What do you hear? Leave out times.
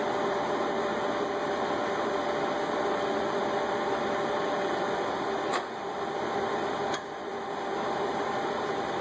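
Metal-turning lathe running steadily, its motor and gearing whirring with a steady hum, while a steel bar spins between centres. There are a few brief ticks.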